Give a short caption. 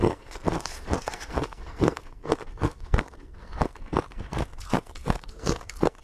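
Crushed ice being bitten and chewed in the mouth, close to the microphone.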